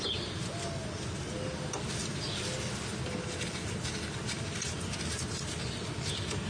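Scattered metal clicks and clinks of a 10mm wrench working the wheel cylinder bolts on a drum brake backing plate, the sharpest just at the start, over a low steady background rumble. A few faint short chirps sound in the first half.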